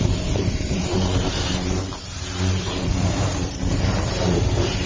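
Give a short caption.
Pressure washer running, its motor giving a steady hum under the hiss of the water jet spraying the car's body.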